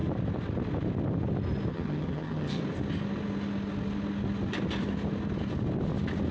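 Steady low rumble of a commercial kitchen's running equipment around a large dosa griddle, with a steady hum coming in about two seconds in and a few light clinks of steel utensils.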